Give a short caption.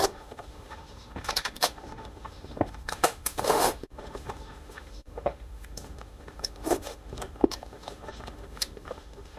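Close-miked eating of spicy rice noodles and enoki mushrooms: loud slurps of noodles come in short bursts, with chewing, biting and small wet mouth sounds between them.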